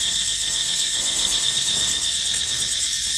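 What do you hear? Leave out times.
Steady, high-pitched insect chorus: a continuous drone of several layered pitches that does not let up.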